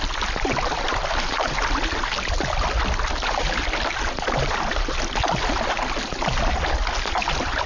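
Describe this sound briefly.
Turbulent river water rushing steadily, with many small, irregular splashes throughout and a constant deep rumble underneath.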